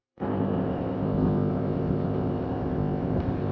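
Harley-Davidson Road King Special's V-twin engine running steadily as the motorcycle cruises along the road, with road and wind noise. The sound cuts out completely for a moment just after the start.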